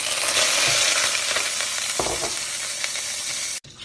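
Butter sizzling loudly as it melts in oil in an overheated stainless steel pot, stirred with a wooden spoon. The loud hiss cuts off suddenly near the end, leaving a softer sizzle with small crackles.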